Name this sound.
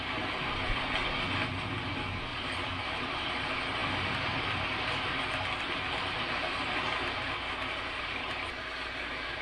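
noise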